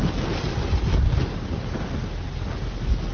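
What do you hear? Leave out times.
Strong wind buffeting the microphone in a low, steady rumble, over the rush of storm waves breaking against a seawall.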